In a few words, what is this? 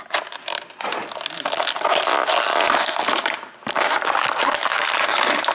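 plastic packaging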